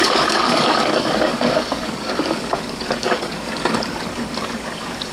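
Water pouring from the coffee carafe into the water reservoir of a Boscare 10-cup coffee maker. A steady splashing stream runs for about two seconds, then thins to a trickle and scattered drips.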